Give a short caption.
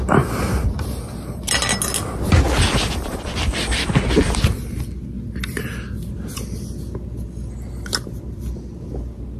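Handling noise from moving the phone and the plastic yogurt cup.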